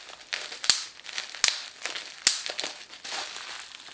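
Bubble-wrap pouch crinkling as it is handled and pulled at to open it, with four sharp pops spread through the crinkling.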